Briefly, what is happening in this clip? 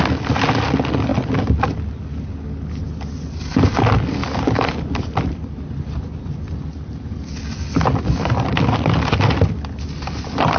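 Sand-cement chunks being crumbled by hand in a plastic bucket: gritty crushing and powdery grains pouring from the hand, in separate handfuls, with a few sharp knocks as chunks hit one another.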